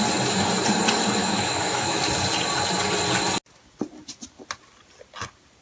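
A steady rushing noise that cuts off abruptly about three and a half seconds in, leaving only a few faint clicks and small handling sounds.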